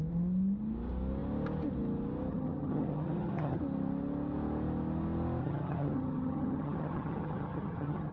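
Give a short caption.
2021 C8 Corvette's 6.2-litre LT2 V8 through a 2M Fabrication cat-back exhaust, first running at a steady speed behind the parked car. After a sudden break, it is heard from inside the cabin accelerating, the note climbing and dropping back at each of about three upshifts.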